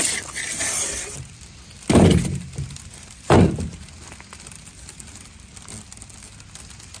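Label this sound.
circular saw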